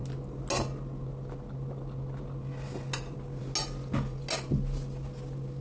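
A fork clinking against a plate: one sharp clink about half a second in, then four more in quick succession between about two and a half and four and a half seconds in, over a faint steady hum.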